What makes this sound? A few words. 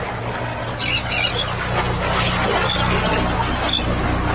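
bird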